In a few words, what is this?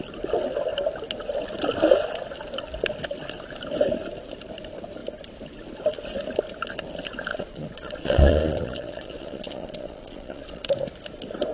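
water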